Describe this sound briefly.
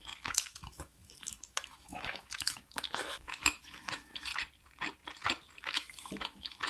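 Close-miked mouth sounds of someone eating spicy braised chicken: steady chewing and biting, with dense wet clicks and smacks.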